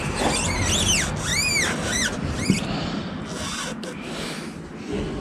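Alloy wheel being offered up to the hub by hand, with a rubbing, handling noise. A few short high squeaks come between about a half and two seconds in, and there is a single knock about two and a half seconds in.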